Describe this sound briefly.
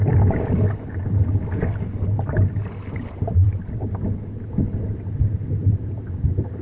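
Double-bladed kayak paddle stroking through lake water, each stroke a splash with drips off the blade.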